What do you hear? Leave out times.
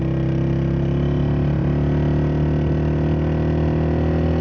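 Motorcycle engine running under way.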